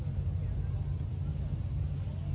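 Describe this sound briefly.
Steady low rumble aboard a tour boat on the water.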